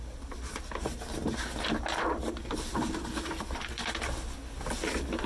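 Paperback picture book being handled: the cover opened and pages turned, giving faint paper rustles and light ticks, a little louder about one and a half seconds in.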